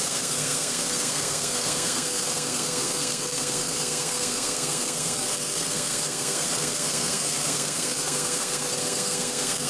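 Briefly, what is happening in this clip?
Machinery of a filler masterbatch granulating line running steadily, with a vibrating sieve screening the pellets: a loud, even machine hum with one constant tone over a continuous hiss.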